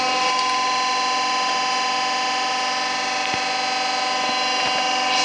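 Steady machine hum with several even, constant tones: the engine's electric lubricating-oil pump running, filling the diesel with fresh oil after an oil and filter change.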